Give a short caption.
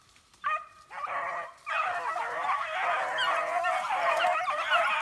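A pack of beagles baying as they run a scent trail, many voices overlapping almost without a break.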